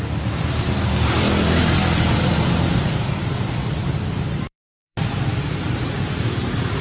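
Motor vehicle passing on a nearby road: a steady engine and tyre rumble swelling to its loudest about one and a half seconds in, then easing. The sound cuts out completely for about half a second a little past the middle.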